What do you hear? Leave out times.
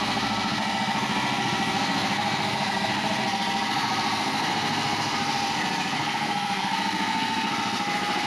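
PowerCraft 5.5 HP belt-driven three-piston air compressor running steadily, its electric motor driving the pump, with a steady whine over the machine's hum.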